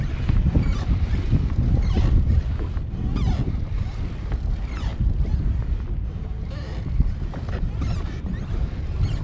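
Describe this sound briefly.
Wind noise on the microphone and water lapping against a kayak's hull, with scattered small knocks and clicks.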